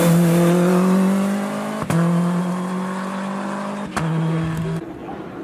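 Suzuki Swift rally car engine under hard acceleration, its pitch rising steadily, with two sharp breaks about two and four seconds in. After about five seconds it gives way to a quieter, more distant rally car engine.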